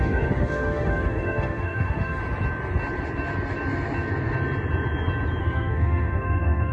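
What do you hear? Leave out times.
Approaching diesel-hauled freight train, a loaded work train still out of sight.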